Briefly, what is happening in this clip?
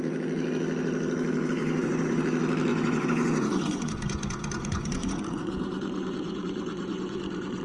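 Simulated scale engine sound from an ESS Dual sound module on an RC crawler, played through its small speaker.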